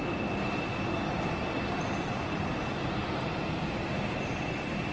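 Steady rumble and hiss of a large railway station hall, with a thin, steady high whine over it.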